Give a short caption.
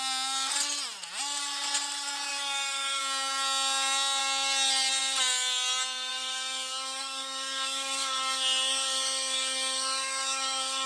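Ryobi JobMax oscillating multi-tool with a plain scraper blade, scraping hardened epoxy squeeze-out off a teak toe rail joint.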